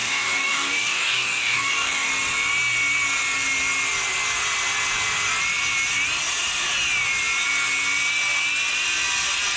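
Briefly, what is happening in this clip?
Circular saw ripping a long cut through 3/4-inch plywood.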